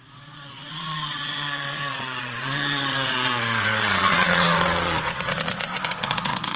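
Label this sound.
dirt bike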